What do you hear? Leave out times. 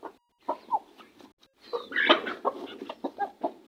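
A flock of local chickens clucking as they feed.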